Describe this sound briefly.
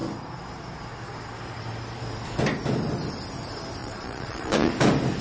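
Hinged aluminium diamond-plate camper top being lifted open and lowered on its gas struts: a series of sharp metal clunks and knocks.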